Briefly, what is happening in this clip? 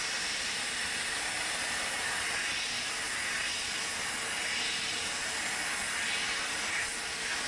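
Hot air blowing from the nozzle of an S700 hot-air welding machine as fabric runs through its weld rollers.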